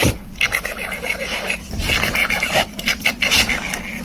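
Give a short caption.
Husky panting close to the microphone, with irregular rustling and knocking as the dog presses against the person.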